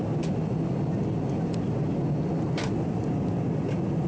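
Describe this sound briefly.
Jet airliner cabin noise in flight: engines and airflow make a constant low drone, with a few faint clicks.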